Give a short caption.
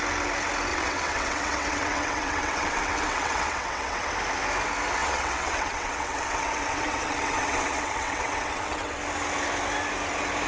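Farm diesel engines running steadily under a constant steady tone.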